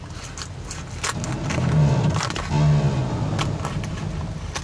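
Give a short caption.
Small scissors snipping through stiff, glued book-paper papier-mâché, with the crackle of the dried paper form being handled.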